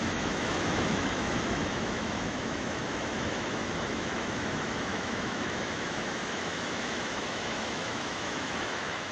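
Steady roar of ocean surf, easing off near the end.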